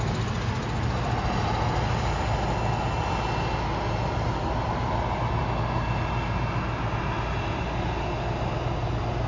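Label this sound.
vehicle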